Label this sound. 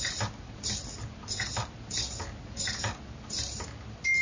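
servo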